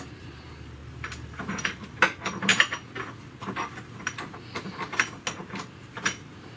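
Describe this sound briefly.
Irregular metallic clinks and knocks of hand tools and parts being handled during engine installation work.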